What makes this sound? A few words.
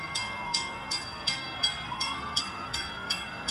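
crossing bell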